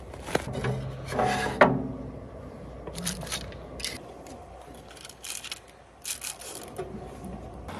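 Scattered small clicks, taps and scrapes of objects being handled, with a short pitched squeak about one and a half seconds in that ends in a sharp click.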